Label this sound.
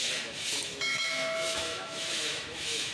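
knife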